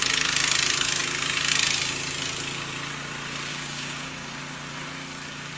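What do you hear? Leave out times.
Gas snow blower engine running steadily.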